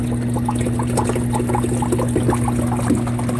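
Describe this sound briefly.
Top-load washing machine draining: the drain pump hums steadily while waste water pours out.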